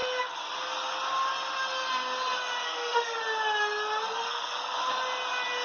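Handheld trim router running steadily with a high whine as its bit cuts a 45-degree chamfer along the edge of a wooden piece. The whine dips in pitch briefly a little past the middle as the bit bites harder into the wood.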